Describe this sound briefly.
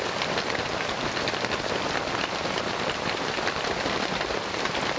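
Heavy rain falling steadily, the drops pattering on the camping tarp overhead.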